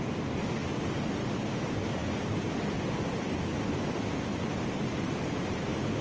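Steady rush of a shallow river running over rocks and riffles, an even hiss of flowing water with no breaks.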